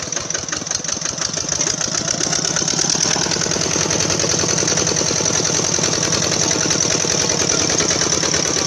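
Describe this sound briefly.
Small motor of a homemade RC tractor's miniature single-cylinder engine unit running with a steady, rapid, even knocking.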